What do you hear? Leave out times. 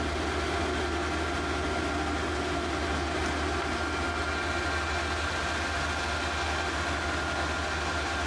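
Small induction heater running steadily while melting bronze in a graphite crucible: an even hum and hiss with faint steady high tones. A few light knocks come and go.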